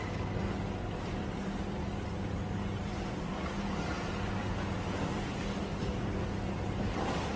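Steady machine drone: a constant low hum over an even wash of noise, unchanging throughout.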